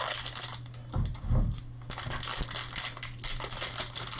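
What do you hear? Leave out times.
Foil trading-card packs (2014 Bowman Chrome football) being torn open and handled, in irregular bursts of crinkling and tearing with sharp crackles throughout. A faint steady low hum runs underneath.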